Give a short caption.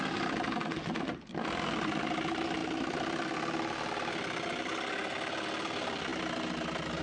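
Corded jigsaw cutting a round access hole through a sailboat's fiberglass deck.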